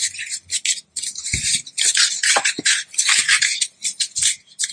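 Paper rustling and being creased as hands fold the sides of a sheet, in irregular scraping strokes.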